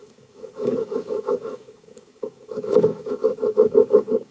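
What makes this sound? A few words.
hand rubbing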